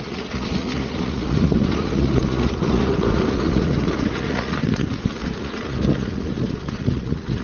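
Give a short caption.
Wind buffeting the microphone of a camera moving along with an electric unicycle.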